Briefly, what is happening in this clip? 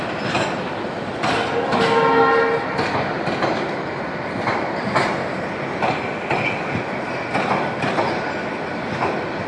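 Intercity passenger train coaches rolling past, wheels clicking over rail joints in a steady rhythm over a running rumble that eases as the train pulls away.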